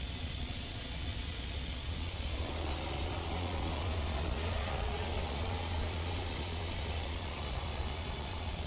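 Compressed air hissing steadily from a leak at a semi truck's air-operated engine fan clutch, over a low steady mechanical rumble that grows a little louder about three seconds in.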